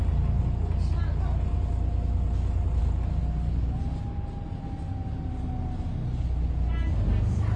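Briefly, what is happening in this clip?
Cabin sound of a VDL SB200 Wright Pulsar 2 single-deck bus under way: a continuous low engine and road drone with a faint whine that shifts slightly in pitch, and a few short knocks and rattles from the body.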